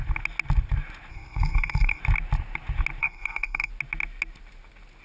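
Downhill mountain bike clattering and rattling over a rough, rocky dirt trail, with dense sharp knocks and low rumble on the camera microphone. The clatter stops about four seconds in, leaving a quieter stretch as the bike comes to a halt.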